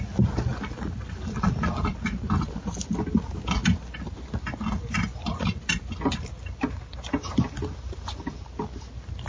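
Many hamsters scrabbling and shuffling through wood-shaving bedding: a busy, irregular patter of small scratches and clicks. One loud knock comes about half a second in.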